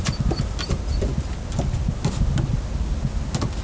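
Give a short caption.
Scattered light clicks and taps, a dog's paws and claws on a wooden deck and railing, over a low steady rumble.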